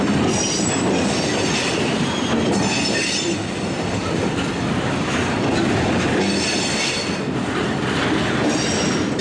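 Freight train of gondola cars rolling past close by: a steady rumble and rattle of steel wheels on rail, with high-pitched wheel squeal coming and going several times.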